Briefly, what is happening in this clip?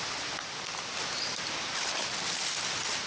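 Dry twigs, leaves and sticks rustling and snapping as they are handled and laid on a campfire pile, with a steady crackly hiss and scattered sharp clicks.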